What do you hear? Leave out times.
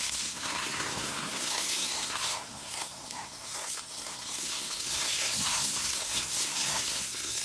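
Garden hose spraying water in a steady hiss over a dog and splashing into a plastic wading pool, with scattered splashes and knocks.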